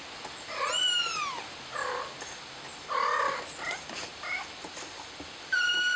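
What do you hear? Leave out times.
Kitten meowing for help.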